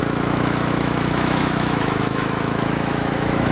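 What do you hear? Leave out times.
Small engine of a riding garden tractor running steadily as it drives along, loud enough to drown out a voice.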